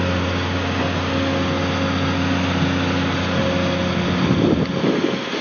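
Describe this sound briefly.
Rail grinder's diesel engines running as the machine rolls by.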